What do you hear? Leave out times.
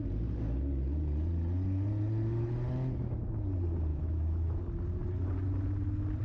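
Daihatsu Mira's engine revving hard, heard from on board the car, its pitch climbing and dropping again and again as it accelerates and lifts off around the track.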